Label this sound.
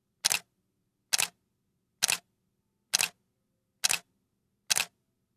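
camera shutter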